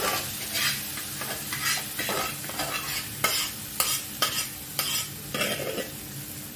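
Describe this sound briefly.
Pav bhaji mixture sizzling in a pan while being stirred.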